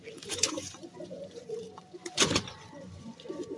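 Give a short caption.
A flock of pigeons cooing.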